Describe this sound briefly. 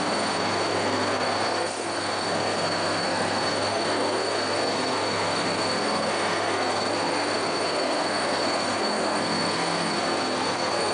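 1997 Haas VF-4 vertical machining center running: a steady loud machine noise that starts suddenly.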